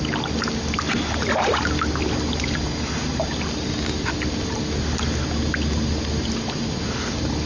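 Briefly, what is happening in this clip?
A kayak drifting on calm water.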